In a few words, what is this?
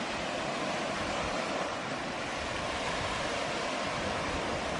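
ocean waves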